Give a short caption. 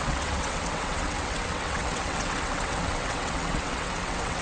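Steady rain falling onto flooded street water, an even hiss with a low, uneven rumble underneath.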